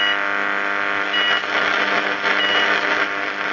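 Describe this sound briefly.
High-voltage arcing through a burning cooker socket fed about 5000 volts from two microwave oven transformers in series: a steady electrical hum with crackling and snapping that comes and goes. A short high beep repeats at an even pace throughout.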